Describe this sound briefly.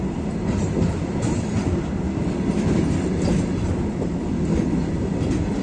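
Freight train's steel hopper wagons rolling past close by: a steady loud rumble of wheels on the rails.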